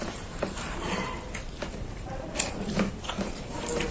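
A child eating rice and chicken by hand: faint chewing and mouth noises with scattered sharp clicks, the loudest about two and a half seconds in.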